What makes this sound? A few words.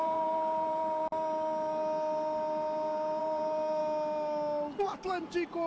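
commentator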